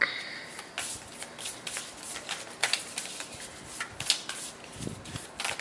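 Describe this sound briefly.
A deck of oracle cards being shuffled by hand.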